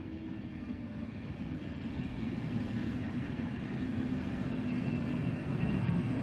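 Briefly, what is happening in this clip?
Intercity passenger coaches rolling into a station platform, their running rumble growing louder as they draw alongside.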